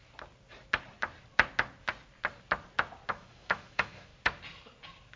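Writing on a lecture board: a run of sharp taps and clicks, about three a second, as an equation is written out, stopping shortly before the end.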